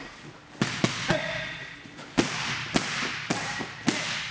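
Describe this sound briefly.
Boxing gloves and kicks smacking against focus mitts, sharp slaps at irregular intervals, often in quick combinations of two or three, each ringing out in a reverberant gym hall.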